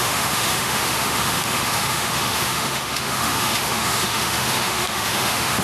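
A fully involved wooden house fire burning: a steady rushing noise with scattered sharp crackles and pops, and a faint steady hum underneath.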